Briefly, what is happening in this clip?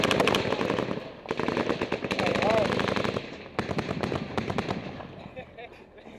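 Machine gun firing long, rapid bursts.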